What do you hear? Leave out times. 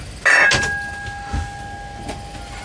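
Metal cooking pots knocking.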